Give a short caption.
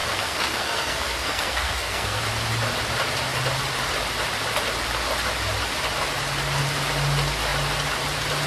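Steady hurricane rain, an even hiss of falling water.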